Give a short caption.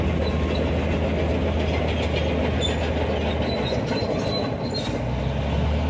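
Crawler bulldozer's diesel engine running steadily with the clanking of its steel tracks.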